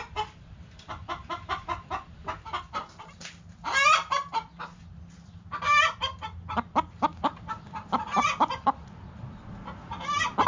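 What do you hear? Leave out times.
Backyard chickens clucking.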